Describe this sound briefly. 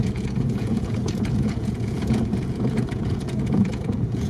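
ZAZ-968M Zaporozhets' air-cooled V4 engine running steadily under load, heard from inside the cabin while driving slowly over a rough snowy forest track, with scattered short knocks and rattles from the car.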